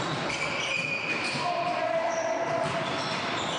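Indoor volleyball rally: the ball being struck, sneakers squeaking on the hardwood court, and players calling out.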